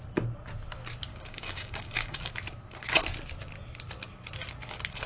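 Trading-card pack wrapper being torn open and crinkled in the hands: a run of crackling and tearing, loudest about halfway through. A single thump comes about half a second in.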